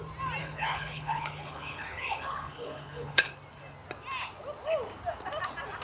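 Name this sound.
bat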